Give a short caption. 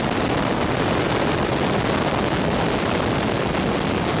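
Racing vehicle running at speed: a loud, steady wash of engine and wind noise, with wind buffeting the microphone.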